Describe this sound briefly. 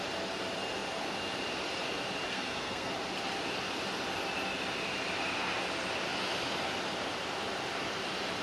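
Bombardier CRJ200's twin rear-mounted GE CF34 turbofans on final approach to landing: a steady jet noise with a high whine held throughout.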